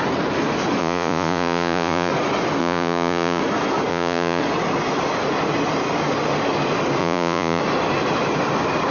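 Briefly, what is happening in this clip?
Long CSX mixed freight train rolling past: a continuous, steady clatter and rumble of railcar wheels on the rails, with a faint high ringing from the wheels.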